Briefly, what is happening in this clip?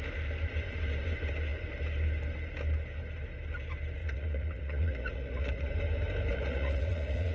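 Open-cockpit sports car running at track speed, its engine heard under heavy wind rumble on the onboard microphone.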